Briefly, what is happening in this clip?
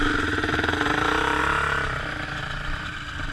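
Dirt bike engines running.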